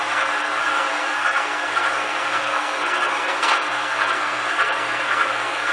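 Electric kitchen machine running steadily with its lid closed, beating butter, sugar and egg until fluffy. There is a brief knock about three seconds in.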